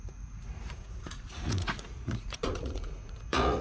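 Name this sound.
cordless drill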